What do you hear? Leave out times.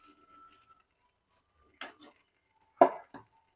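Wet corn-and-cheese topping being spooned with a plastic spoon onto a bhakhari flatbread in a non-stick pan: a few short knocks of spoon and food.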